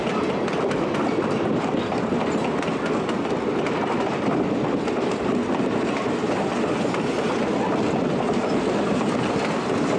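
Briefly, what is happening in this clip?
Passenger train cars rolling past, their wheels clicking over the rail joints.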